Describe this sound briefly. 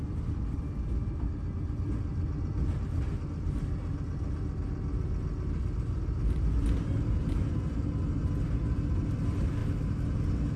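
VDL SB200 bus's diesel engine and drivetrain heard from inside the passenger cabin, running steadily under way.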